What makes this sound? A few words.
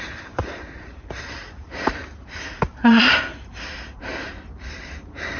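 breathing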